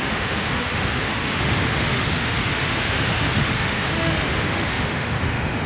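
Steady rushing noise of wind buffeting the microphone while riding on the roof of a moving vehicle, with the rush of the river mixed in.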